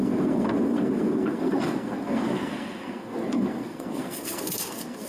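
Onboard running noise inside a JR Kyushu 103 series 1500 electric train car: a low rumble dying down, with several sharp knocks and clicks.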